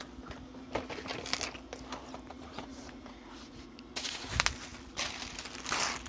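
Packages being handled on a counter: boxes set aside and a bubble-wrapped parcel rustling and sliding under the hands, with small knocks and a low thump about four and a half seconds in.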